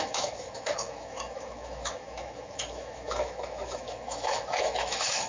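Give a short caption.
Small piece of printed photo paper crinkling and crackling as it is handled and brought to the mouth to be eaten, in two bouts of rapid crisp crackles.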